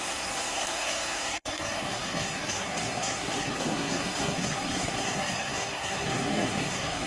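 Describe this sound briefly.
V/Line N-class diesel-electric locomotive hauling a passenger train slowly along the platform.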